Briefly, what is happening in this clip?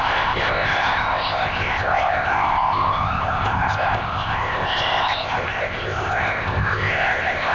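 Football crowd shouting and cheering, many voices overlapping, over a steady low hum.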